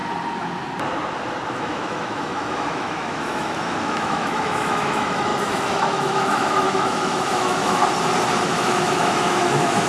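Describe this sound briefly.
Docklands Light Railway train running.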